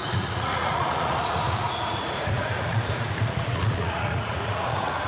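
Basketball game on a court: the ball bouncing in a run of dribbles, with many short, high sneaker squeaks and players' voices.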